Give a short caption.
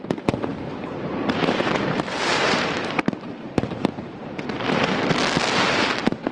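A Pirotecnia Vulcano aerial fireworks display.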